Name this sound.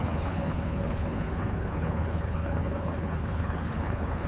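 vehicle engine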